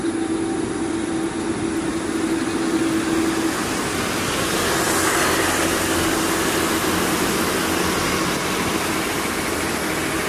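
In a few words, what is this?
jet engine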